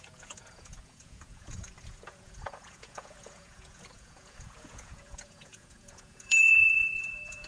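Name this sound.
ding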